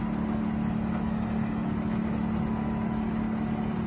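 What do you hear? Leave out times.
Larue D60 snow blower working with the dump truck it is loading, both diesel engines running with a steady, unchanging drone as the blower throws snow into the truck.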